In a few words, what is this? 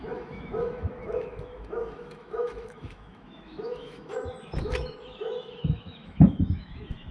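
dog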